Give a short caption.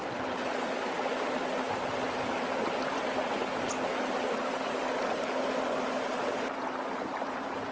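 Mountain stream running over rocks.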